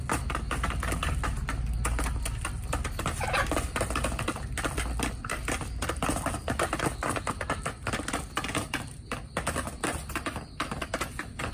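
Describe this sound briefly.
Several chickens pecking feed, their beaks tapping rapidly and unevenly at the ground and a metal feeder pan.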